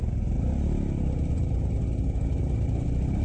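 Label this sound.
motorcycle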